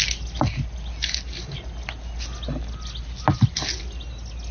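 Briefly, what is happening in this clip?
Crows calling faintly in the background. A few sharp knocks follow.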